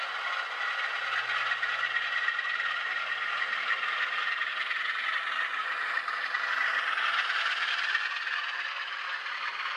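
A Graham Farish N gauge Class 47 model locomotive running with its DCC sound decoder playing a steady diesel engine sound through the model's small speaker. The sound grows brighter near the end as the model approaches.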